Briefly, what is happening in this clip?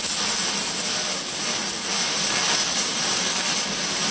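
Electric arc welding on a steel pipe joint.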